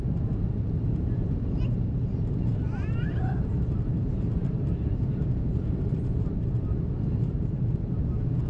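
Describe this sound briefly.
Airliner cabin noise inside an Airbus A330-343: a loud, steady, low rumble of its Rolls-Royce Trent 700 engines and the airflow over the fuselage, heard from a window seat over the wing.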